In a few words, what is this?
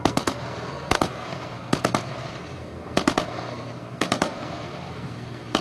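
gunfire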